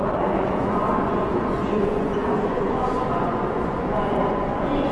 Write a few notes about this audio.
This recording starts at platform 18, where the international trains use to leave, but not half past three. Voices passes by, another beggar is asking for money, different voices are audible in different languages.